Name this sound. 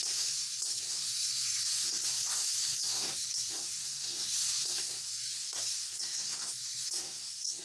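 stir-frying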